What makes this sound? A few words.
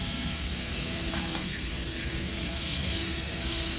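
dental handpiece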